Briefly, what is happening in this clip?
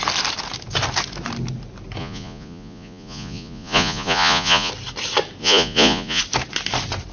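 Irregular rustling, scraping and clicking of hard plastic and metal parts being handled: a rotary telephone's plastic handset and its metal mouthpiece and earpiece capsules being fitted together by hand. The sounds come in short clusters with quieter gaps between.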